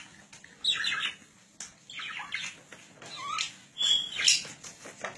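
Budgerigar chattering in a string of short, harsh squawks and chirps, about five bursts over a few seconds.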